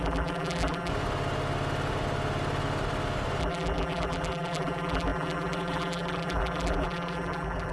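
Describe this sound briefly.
Generac GP15000E 15,000-watt portable generator engine running steadily and loud, freshly electric-started from cold in below-freezing air with the choke pulled.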